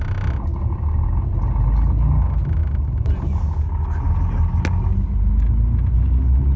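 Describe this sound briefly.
Heavy low rumble of an SŽ 813/814 diesel railcar running, heard from inside the carriage.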